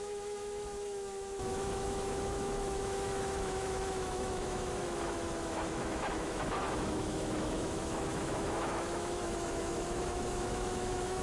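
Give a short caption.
Small multirotor drone's electric motors and propellers whining at a steady pitch.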